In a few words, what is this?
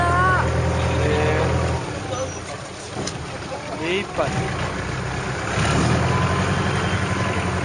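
boat engine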